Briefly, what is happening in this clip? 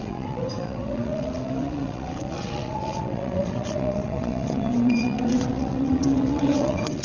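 Seoul Subway Line 1 electric commuter train gathering speed, heard from inside the car.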